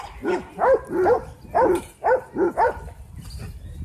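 Dog barking loudly, about eight quick barks in the first three seconds, then it stops.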